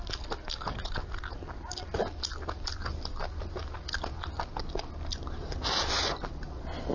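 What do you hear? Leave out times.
Close-miked eating sounds: soup and noodles slurped from a bowl, with wet chewing and mouth clicks in between.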